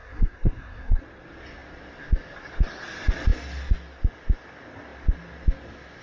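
Sea waves washing up a sandy beach, one wash swelling and fading about halfway through and another building near the end. About a dozen short, sharp low thumps come at irregular intervals and are the loudest sounds.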